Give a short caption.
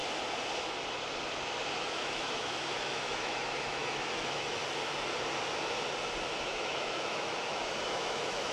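The twin CFM56-7 turbofan engines of a Boeing C-40C (a military 737-700) running at taxi power as the jet taxis past.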